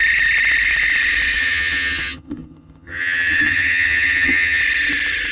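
Barn owl giving long, harsh, rasping screeches: one ends about two seconds in, and after a short break a second runs from about two and a half seconds in until just before the end.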